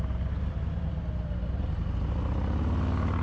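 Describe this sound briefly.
2020 Harley-Davidson Fat Boy's V-twin, fitted with a Screamin' Eagle Stage IV 117 kit, running under way.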